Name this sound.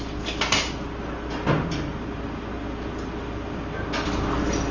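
air suspension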